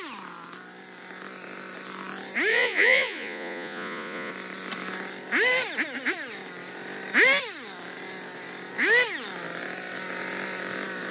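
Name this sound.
chainsaw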